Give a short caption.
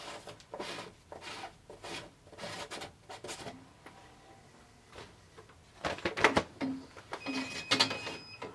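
A belt grinder runs loudly with a steel cutlass blade held to the belt.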